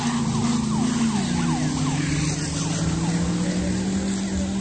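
Off-road race buggy's engine running hard as it drives through mud and water. Its pitch drops about one and a half seconds in and then holds steady, over a hiss of mud and water spray.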